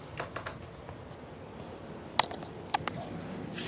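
A few faint, scattered clicks and taps of a paintbrush against a metal watercolour paint tin as blue paint is mixed, with a soft brushing sound near the end.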